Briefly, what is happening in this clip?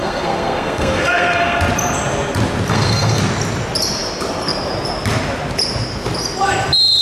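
Basketball game on a hardwood court in a large echoing hall: the ball bouncing, sneakers squeaking in short high chirps, and players calling out.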